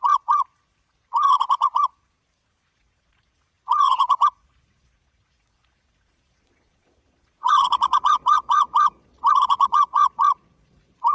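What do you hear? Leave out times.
Zebra dove calling.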